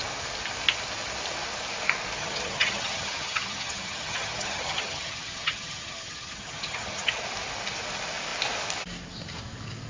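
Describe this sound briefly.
Hot cooking oil in a wok sizzling and crackling.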